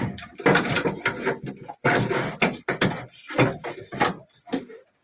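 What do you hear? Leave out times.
Hard plastic knocks, clicks and scraping as a Super Asia washer-dryer's plastic top panel is handled and unscrewed with a screwdriver. They come in irregular bursts with short pauses.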